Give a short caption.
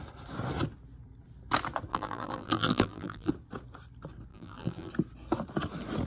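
Cardboard shipping case being opened by hand: packing tape scraped and torn and the flaps pulled apart, in a series of short, irregular scraping and tearing bursts.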